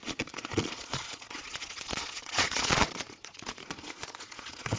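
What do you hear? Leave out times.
Foil trading-card pack wrappers crinkling and rustling in irregular bursts as packs are torn open and handled.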